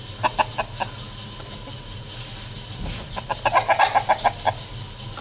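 Desi chickens clucking: a short run of about four clucks near the start, then a louder, quicker run of about ten clucks around the middle.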